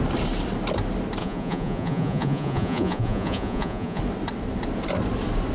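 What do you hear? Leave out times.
Inside a stopped car, a car's turn signal ticks lightly as the car gets ready to pull away from the curb.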